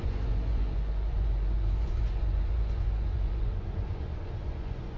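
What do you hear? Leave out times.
Cabin sound of a Scania OmniCity single-deck bus on the move: the Scania 9-litre five-cylinder diesel running under a steady road rumble, its note shifting as the bus speeds up and slows, with a few short hisses along the way.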